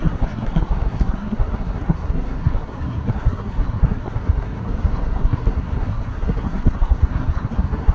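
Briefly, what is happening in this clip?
Steady low rumble of a car driving along a road, heard from inside the car.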